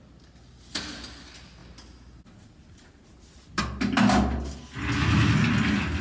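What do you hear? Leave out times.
Home elevator doors closing in a small enclosed space.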